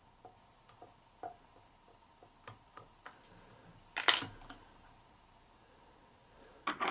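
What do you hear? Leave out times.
Small, scattered clicks and ticks of fly-tying tools and materials being handled at the vise.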